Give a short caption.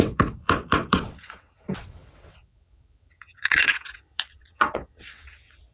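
Pressed eyeshadow being scraped out of a palette pan with a plastic pen tip: quick, dense scratching strokes for most of the time.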